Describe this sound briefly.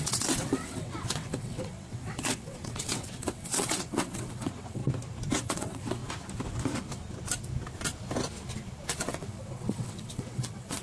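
Scattered plastic clicks and knocks as the back cover of an LED TV is worked loose and lifted off.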